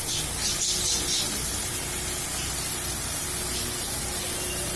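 Onion and spice masala frying in oil in a steel kadai: a steady low sizzle, with a few brief sharper hissing spurts in the first second and a half.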